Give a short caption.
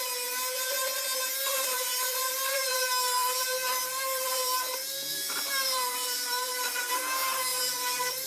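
Electric palm sander running on a wooden frame.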